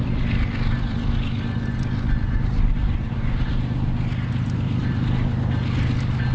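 Diesel-electric freight locomotives heading a loaded coal train, their engines running in a loud, steady drone as they pull at the top of a small grade.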